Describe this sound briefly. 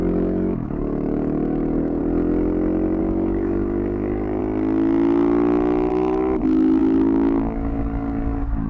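KTM 690 SMC R's single-cylinder engine running through an Arrow Thunder slip-on exhaust with its dB-killer fitted, heard from the rider's backpack while riding. It pulls through the gears, the pitch climbing and dropping back at each of several upshifts, with stretches of steadier cruising between.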